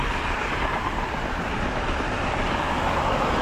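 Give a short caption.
Steady wind rushing over the microphone of a camera on a moving electric bike, with the bike's rolling noise underneath.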